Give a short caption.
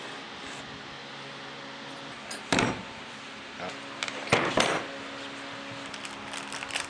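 Steady hum of a shop fan.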